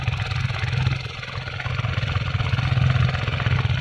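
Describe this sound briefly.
Two-wheel walking tractor's single-cylinder diesel engine running steadily under load while ploughing soil.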